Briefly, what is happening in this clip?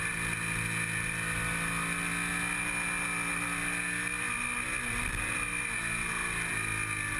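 Kawasaki Ninja 650R's parallel-twin engine running hard at high revs under race load, with wind buffeting the bike-mounted microphone.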